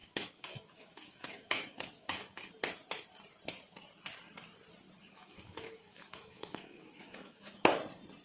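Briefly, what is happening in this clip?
Wet hands patting a ball of corn-flour dough between the palms to shape it.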